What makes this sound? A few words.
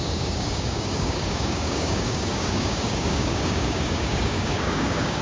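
waterfall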